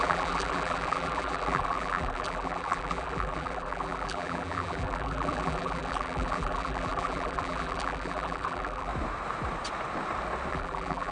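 Heavy rain hitting a moving car's windscreen and roof, heard from inside the cabin as a steady hiss over low road and engine rumble. Faint ticks come about every two seconds.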